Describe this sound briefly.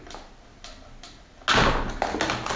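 Cardboard box packaging being handled: a few light taps and knocks.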